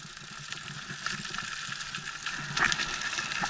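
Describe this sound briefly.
Mountain bike rolling fast down a rocky dirt trail: tyre noise on dirt and gravel with many quick rattles and knocks from the bike over the bumps.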